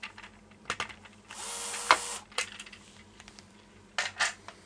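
Cordless drill-driver running briefly, for under a second, to back a screw out of a plastic power strip's casing. Sharp plastic clicks and clatter come before and after it as the casing is handled and opened.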